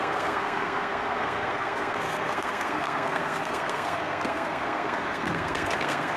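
Steady background hiss with scattered light clicks and scratches, from Indian ringneck parrot chicks moving about on newspaper in a plastic crate.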